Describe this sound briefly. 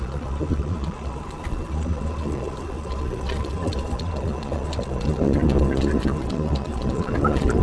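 Ride in a golf cart along a paved cart path.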